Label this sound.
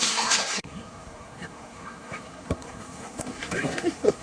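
dog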